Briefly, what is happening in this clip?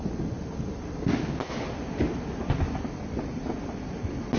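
Distant neighborhood fireworks going off.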